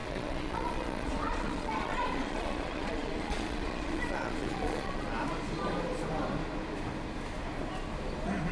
Postauto nach Dornach für die Weiterfahrt ins Laufental und ins Oberbaselbiet
Postauto nach Dornach, Wandersocken und Familien, Geplauder, viele Rucksäcke und Wurst für die Feuerstellen